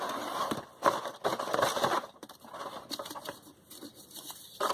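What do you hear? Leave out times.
Cardboard box being torn apart by hand: ripping and crackling tears of the cardboard in several bursts with short pauses between them.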